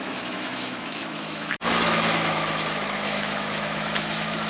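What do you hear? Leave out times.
Quadcopter camera drone's propellers humming steadily.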